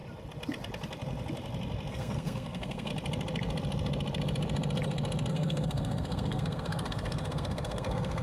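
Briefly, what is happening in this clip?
Boat engine running.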